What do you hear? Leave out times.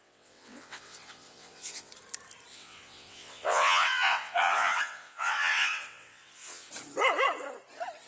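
Stray dogs barking, yipping and whining while begging for food.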